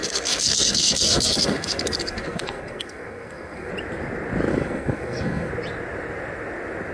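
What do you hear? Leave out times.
European goldfinches pecking and scrabbling through loose sunflower seeds and mixed seed on a wooden bird table close to the microphone.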